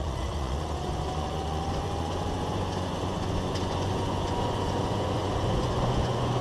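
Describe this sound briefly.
Jeep Wrangler YJ driving on a paved road, heard from underneath: steady engine, drivetrain and tyre noise that grows louder as the Jeep picks up speed. A faint whine slowly rises in pitch.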